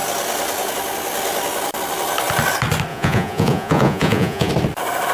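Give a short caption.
Tools working wood: long stretches of steady rubbing or scraping.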